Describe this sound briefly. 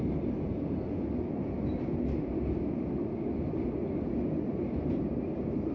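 Kazan Metro train running at speed through a tunnel, heard from inside the car: a steady, loud rumble of wheels and running gear that does not change.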